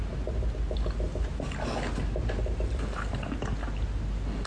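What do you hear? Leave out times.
Close-up mouth sounds of sipping a thick milk-tea dessert through a straw: soft wet clicks and slurps.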